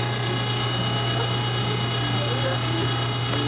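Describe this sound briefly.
MEAT! electric meat grinder running steadily under load.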